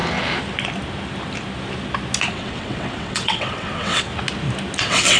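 A person chewing a soft mini bundt cake with its mouth close to the microphone, wet smacks and clicks scattered through it, a few sharper ones in the second half.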